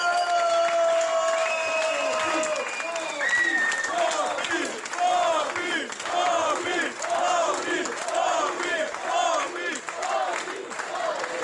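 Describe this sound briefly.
Boxing crowd cheering and shouting in celebration of the winner: first long held calls.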